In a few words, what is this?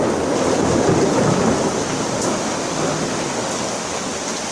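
thunder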